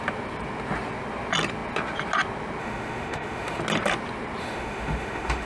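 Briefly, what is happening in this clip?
Spatula clicking and scraping on an electric griddle while an omelette is rolled up.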